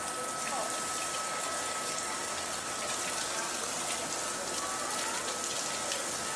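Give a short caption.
Water gushing and splashing steadily into a pool, with a steady high-pitched tone running under it.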